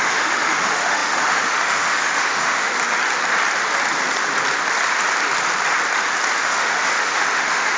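Audience applauding: an even, unbroken round of clapping that holds at a steady level.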